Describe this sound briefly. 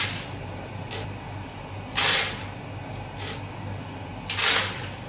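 Tablets tumbling inside the clear plastic drum of a Copley FR-1000 tablet friability tester turning at 25 rpm.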